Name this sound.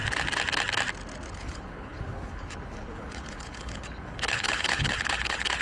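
camera shutter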